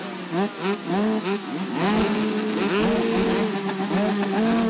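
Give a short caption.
Several two-stroke motocross bikes running and revving, engines repeatedly blipped so the pitch rises and falls over a steady idle.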